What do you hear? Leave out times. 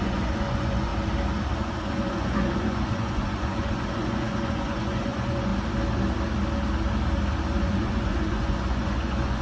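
Steady low machine hum with a few faint steady whining tones over it, unchanging throughout.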